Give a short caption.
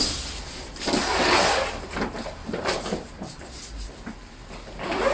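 Rustling and rubbing of woven plastic storage bags and plastic-wrapped bedding being rummaged through and unzipped, in irregular bursts.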